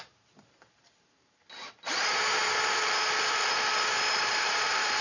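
A power tool running steadily for about four and a half seconds, starting about two seconds in, with a brief scrape right at the start.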